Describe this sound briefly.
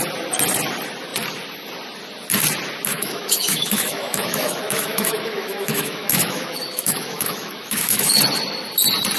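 Basketballs bouncing on a hardwood gym floor: irregular thuds from several balls being dribbled and shot.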